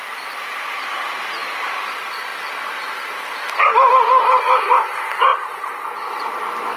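A dog whining with a wavering pitch for about a second, then a short yelp, over the steady rumble of an approaching WAG-5 electric locomotive and its train. The whine starts suddenly about three and a half seconds in and is the loudest sound.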